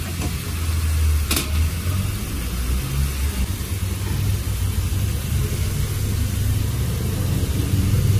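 Chicken curry sizzling steadily in a frying pan on a gas burner as shredded cabbage, carrot and capsicum are tipped in, over a low steady hum. One sharp knock about a second in.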